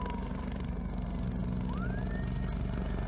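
Firefighting helicopter flying overhead with its water bucket slung below, its rotor beating steadily and loudly. Over it runs a thin whine that glides down, sweeps sharply up about one and a half seconds in, then slowly falls again.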